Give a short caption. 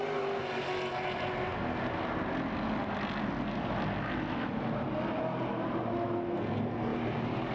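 A field of racing trucks running hard around a short asphalt oval, several engines at once, their pitch rising and falling as they circle.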